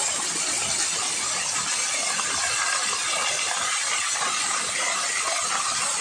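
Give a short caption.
Artificial waterfall: a steady rush of falling water.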